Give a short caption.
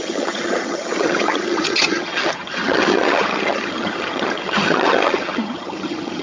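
Shallow seawater sloshing in three separate washes, the first the loudest.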